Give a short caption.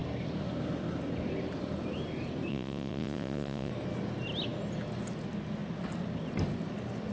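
A steady low mechanical hum of a running motor.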